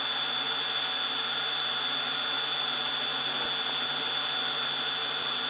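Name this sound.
milling machine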